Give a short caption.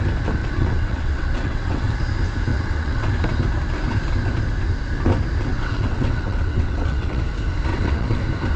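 Electric commuter train running at speed, heard from inside the driver's cab.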